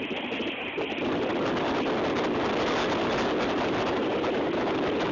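Steady, loud running noise of a train moving at speed, with wind buffeting the microphone; it grows a little louder about a second in.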